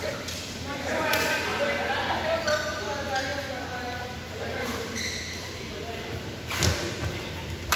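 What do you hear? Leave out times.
Badminton rally in a large hall.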